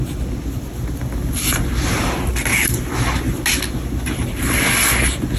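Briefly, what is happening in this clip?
Kaweco Sport fountain pen's broad steel nib writing on notebook paper: a faint, steady stream of small scratches as the letters are formed.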